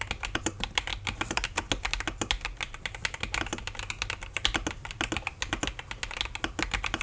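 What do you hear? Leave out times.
Fast, continuous typing on a Yunzii B68 65% mechanical keyboard with a plastic case and Coco switches.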